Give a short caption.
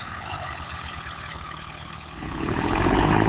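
Diesel engines of three farm tractors, a Farmtrac 45 and two Eichers, running as they drag rear soil-levelling scrapers through soft soil.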